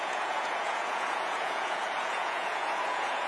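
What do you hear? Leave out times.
Large stadium crowd cheering and applauding steadily.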